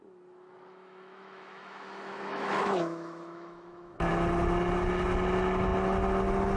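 The Audi TT RS Roadster's turbocharged five-cylinder engine on a steady note grows louder as the car approaches. Its pitch drops as it passes about two and a half seconds in, and it fades away. After a sudden cut, the same engine cruises steadily, heard from on the open roadster under loud wind and road noise.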